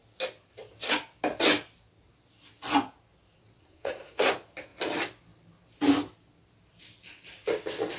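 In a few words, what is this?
trowel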